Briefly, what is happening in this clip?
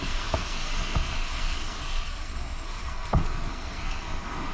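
Breaking surf washing around a waterproof-housed camera at the water's edge: a steady low rumble and hiss, broken by scattered sharp knocks and splashes.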